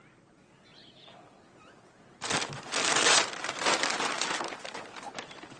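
A sheet of newspaper crumpled up in the hands, starting about two seconds in and loudest a moment later, then dying down to scattered crinkles and a few footsteps on a dirt path. Faint bird chirps are heard before the crumpling.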